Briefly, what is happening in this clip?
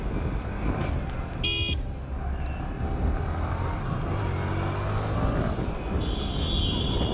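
Motorcycle engine running at speed with wind rumble on the microphone, its pitch rising and falling as the rider works the throttle.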